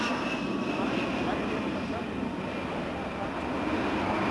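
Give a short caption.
A Fairchild Republic A-10 Thunderbolt II's twin General Electric TF34 turbofans whining in flight over a rushing jet noise.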